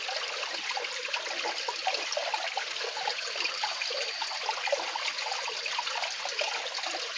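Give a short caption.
Water sloshing and trickling as a gold pan is swirled under shallow muddy water to wash out sediment.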